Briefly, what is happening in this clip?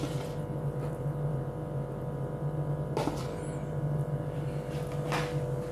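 Roasted vegetables being placed on a wooden cutting board from a plastic tub: three light knocks.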